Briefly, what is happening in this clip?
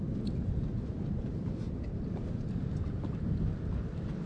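Steady low rumble of wind buffeting the microphone.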